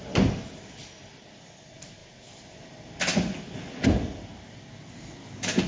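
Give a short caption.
The metal pull-out bed mechanism of a sofa cum bed sliding shut with a short rumble.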